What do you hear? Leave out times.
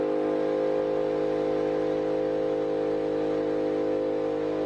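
A motor-driven machine running with a steady hum made of several steady tones.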